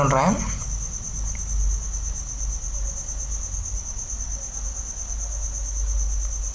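Background noise: a steady high-pitched trill with a low hum underneath, following a brief bit of speech.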